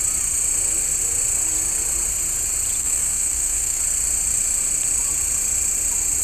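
Steady, high-pitched chorus of insects over a low rumble.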